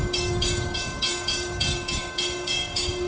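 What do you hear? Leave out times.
Grade-crossing signal bell ringing in rapid, even strokes as ALCO-built steam locomotive #40 comes up to the road crossing with its train.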